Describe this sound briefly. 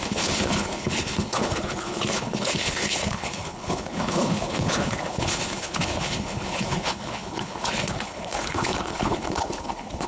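Irregular footsteps, scuffs and knocks on rock.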